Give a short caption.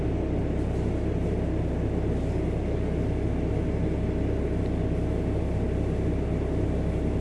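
Self-levelling rear air suspension compressor of a BMW E61 525xd running steadily with a hum, pumping air to raise the rear of the car after being replaced.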